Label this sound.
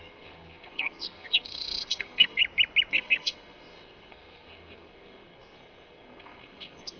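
bird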